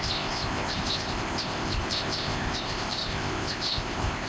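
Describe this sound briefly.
Small birds chirping over and over against a steady background hiss.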